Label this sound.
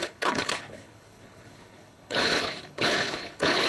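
food processor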